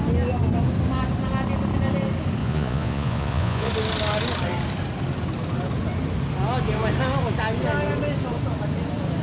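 Street traffic with a steady low engine rumble from motor vehicles, under scattered voices of people talking nearby; a short hiss about four and a half seconds in.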